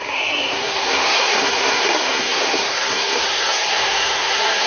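Electric hand mixer running, its beaters whisking egg whites in a stainless steel bowl. It gets louder over the first second, then runs steadily.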